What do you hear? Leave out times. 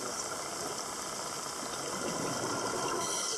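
Diver's scuba regulator breathing underwater.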